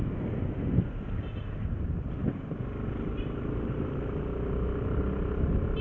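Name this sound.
motorcycle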